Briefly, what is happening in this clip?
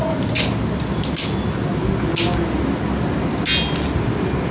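Scissors snipping through green craft paper: short, sharp blade clicks at irregular intervals.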